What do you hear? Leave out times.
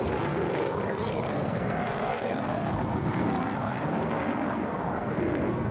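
Jet noise from military jet aircraft flying a high-g air-show manoeuvre: a loud, continuous rushing roar whose pitch sweeps slowly as the jets move past.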